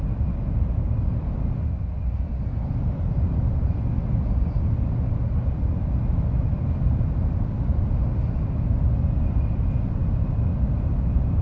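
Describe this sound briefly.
Shinkansen train running, a steady low rumble and rush heard from inside the car by the doors, with a faint steady high whine above it.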